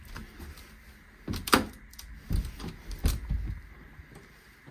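An interior wooden door with a glass panel being handled and opened: a few sharp clicks and knocks from its latch and handle, with some low thuds.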